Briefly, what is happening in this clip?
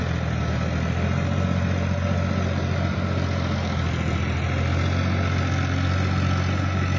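Farmtrac 6042 tractor's diesel engine running at a steady, unchanging pace while it drives a rotary tiller through wet paddy mud.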